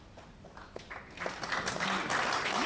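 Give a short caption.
Audience applause.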